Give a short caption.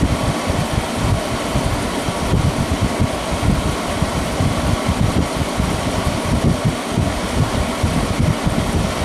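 1999 Whirlpool ACM052XJ0 5,000 BTU window air conditioner running steadily: a constant fan-driven whoosh of air through the front grille with a fluttering low rumble underneath.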